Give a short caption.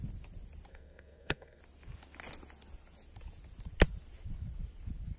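Baitcasting reel and rod being handled: rustling.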